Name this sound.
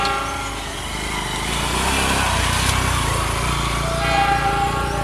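train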